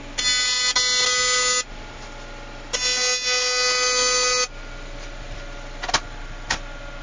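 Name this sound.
welding arc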